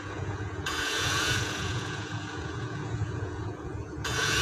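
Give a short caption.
Toy infrared remote-control helicopter's small electric motors whining as its main rotors spin while it is held in the hand.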